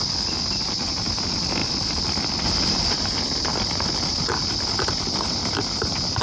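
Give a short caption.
Steady high-pitched chirring of summer insects.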